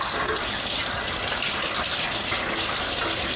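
Kitchen faucet running into the sink while hands are rinsed under it. The tap is shut off right at the end.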